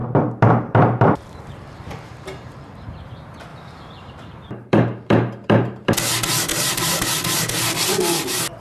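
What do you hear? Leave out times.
Hand tools working the wooden boards of a boat.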